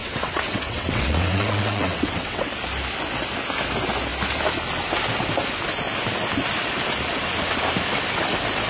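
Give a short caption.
Steady rain falling, an even hiss scattered with many sharp drop ticks.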